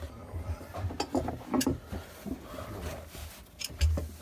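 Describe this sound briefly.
Handling noise: irregular clicks, knocks and rubbing as the phone is moved about and channel-lock pliers are set on an old corroded shut-off valve under a sink.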